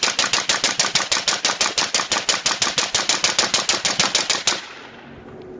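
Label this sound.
rifle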